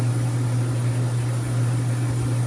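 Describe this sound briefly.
Steady low hum over quiet room noise.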